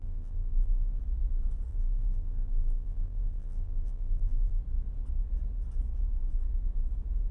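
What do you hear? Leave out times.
A pen scratching on paper in many short strokes as an equation is written out, over a steady low hum.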